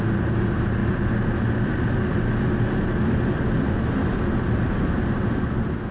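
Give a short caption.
2.0-litre TDI inline-four turbo-diesel pulling at full load after a kickdown, heard from inside the cabin. Its note rises and steps down at a few upshifts of the 7-speed S tronic dual-clutch gearbox, while wind and tyre noise build with speed.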